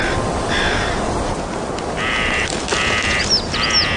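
A crow cawing repeatedly in harsh calls about half a second long; the last three, from about two seconds in, are louder.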